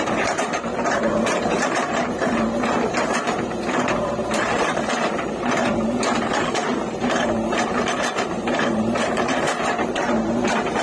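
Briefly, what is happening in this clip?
JCB 3DX backhoe loader working its backhoe.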